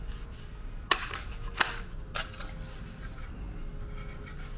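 Plastic wall-mount bracket of a cordless stick vacuum being handled and turned over: light rubbing with two sharp clicks about a second and nearly two seconds in, and a softer click soon after, over a low steady hum.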